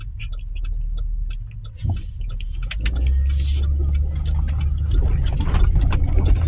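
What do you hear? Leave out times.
A car driving, heard from inside the cabin.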